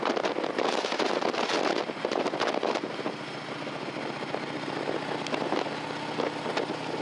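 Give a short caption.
Wind buffeting the microphone of a moving Harley-Davidson motorcycle, loud and crackling, with the engine running underneath.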